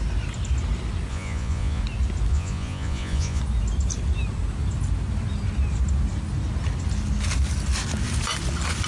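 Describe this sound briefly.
Hands handling a string-and-bamboo snare bird trap on dry ground.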